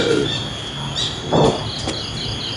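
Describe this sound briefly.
Insects chirping: a steady high buzz under short runs of rapid, evenly spaced chirps that repeat throughout.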